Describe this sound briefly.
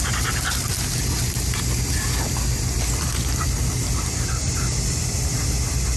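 French bulldog panting, with a few faint clicks, over a steady low hum.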